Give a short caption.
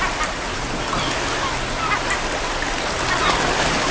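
A flock of water birds calling: many short overlapping calls, each sliding down in pitch.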